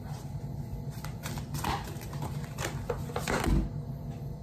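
Tarot cards being shuffled and handled to draw a card: light scattered taps with a sharp click about two seconds in and a louder pair of clicks near the end.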